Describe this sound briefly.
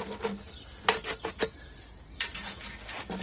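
Flexible aluminium stove-pipe elbow being twisted and pushed onto the flue collar of a small rusty steel wood stove.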